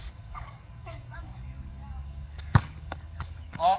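A basketball striking hard once, a single sharp smack about three quarters of the way through, over a low steady background rumble.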